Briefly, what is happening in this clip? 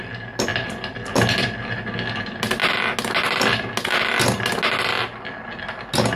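Glass marbles rolling down a wooden wave-shaped marble-run track, rattling through the carved dips, with many sharp clicks and clacks as they knock together and drop onto a hard surface.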